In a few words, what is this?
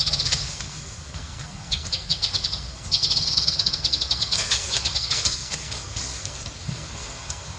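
wildlife calls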